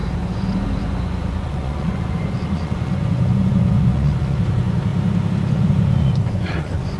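Semi-truck diesel engine running: a steady low drone that grows a little louder about two and a half seconds in.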